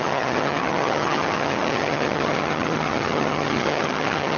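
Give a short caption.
Sea surf breaking on a sandy beach.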